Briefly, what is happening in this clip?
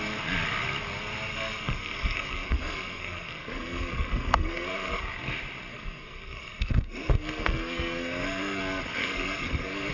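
Dirt bike engine revving up and down as it is ridden hard along a rough trail, its pitch rising and falling with the throttle. A few sharp knocks from the bike hitting bumps.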